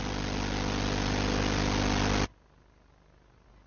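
A steady hiss with a low, even hum beneath it, growing gradually louder and then cutting off abruptly about two and a half seconds in, leaving only faint hiss.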